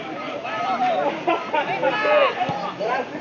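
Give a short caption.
Players and coaches shouting and calling to each other across an open football pitch during play, several voices overlapping.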